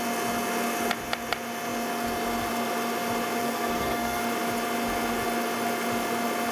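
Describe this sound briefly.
Electric stand mixer running steadily, its whisk beating foamy egg whites in a stainless steel bowl toward stiff peaks.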